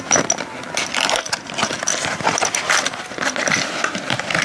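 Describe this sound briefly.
Cardboard box of 30-30 rifle cartridges being opened by hand.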